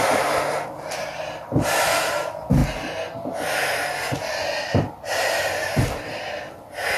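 A woman breathing hard from exercise, loud in-and-out breaths of about a second each, with a few dull thuds of her trainers landing on a carpeted floor as she steps through lunges.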